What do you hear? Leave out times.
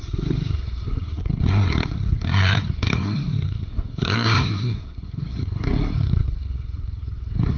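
Enduro dirt bike engines revving in repeated short bursts over a steady idle, each rev rising and falling in pitch, as a bike is forced through thick brush. Scattered sharp clatters and scrapes from the bikes and the brush.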